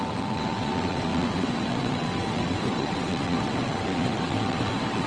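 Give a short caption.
A chocolate cereal flake extrusion production line running: a steady mechanical din of motors and conveyors with several steady whining tones.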